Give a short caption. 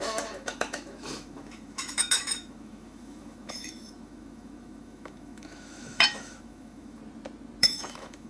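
Metal fork clinking and scraping against bowls as noodles are lifted and moved from one bowl to another.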